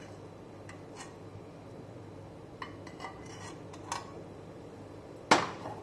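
Steel ladle and stainless steel saucepan clinking lightly against metal a few times, then one louder metal clank near the end.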